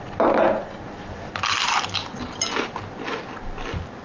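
A glass plate knocks down onto a countertop, then a crispy lavash-wrapped samosa crunches loudly as it is bitten and chewed. The crunches come in bouts, loudest about one and a half seconds in and again at the end, with smaller crackles between.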